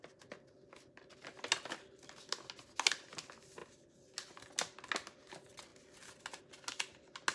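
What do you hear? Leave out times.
Stiff white wrapping paper being unfolded and pulled away from a gift box by hand.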